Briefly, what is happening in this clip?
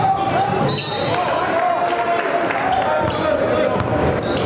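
A basketball being dribbled on a hardwood gym floor, with voices of players and spectators in a large gym.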